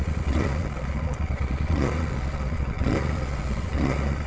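Royal Enfield Super Meteor 650's 648 cc parallel-twin engine idling through its stock exhaust, freshly started. Four short throttle blips come about once a second.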